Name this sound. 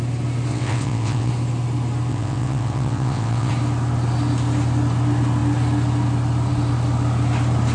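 machine hum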